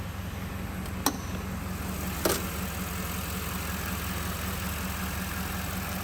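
Mercedes-AMG GT S 4.0-litre twin-turbo V8 idling steadily, with two short sharp clicks a little over a second apart early on.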